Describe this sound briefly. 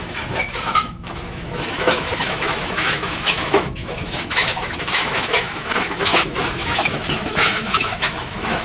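Inflated latex twisting balloons squeaking and rubbing against each other and against hands as they are bent, twisted and locked together, in a run of irregular short squeaks.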